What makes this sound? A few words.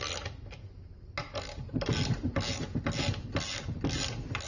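ratchet wrench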